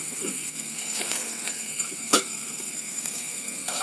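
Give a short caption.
Steady high chorus of night insects, crickets and the like.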